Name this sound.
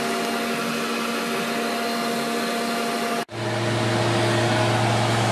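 hum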